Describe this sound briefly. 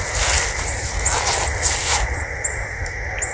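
Outdoor pond-side ambience.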